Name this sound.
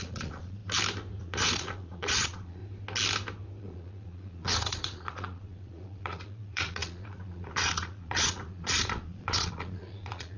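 ratchet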